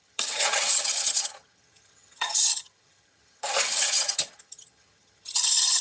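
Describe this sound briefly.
Whole roasted coffee beans poured into a clear plastic dosing cup in a series of short pours, each a rattling clatter of beans on plastic and on each other.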